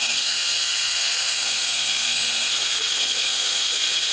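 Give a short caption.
Cordless drill turning a diamond bit through soft river rock, with water from a hose running onto the cut.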